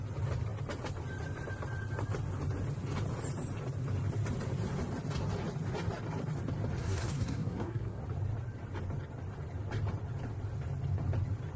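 Riding aboard a small tourist train: a steady low rumble from the wheels and running gear, with scattered clacks from the track.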